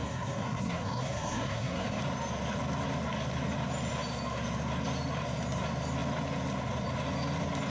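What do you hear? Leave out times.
Crawler bulldozer working under load as it clears brush.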